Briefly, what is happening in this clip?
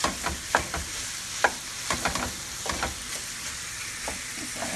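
Sliced baby bella mushrooms and ground meat sizzling in a frying pan while a wooden spoon stirs them, with frequent sharp knocks and scrapes of the spoon against the pan over a steady sizzle.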